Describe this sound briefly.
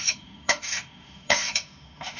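Steel kitchen utensils clinking.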